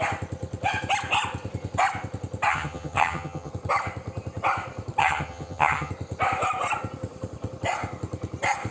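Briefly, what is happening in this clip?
A motorcycle engine running steadily.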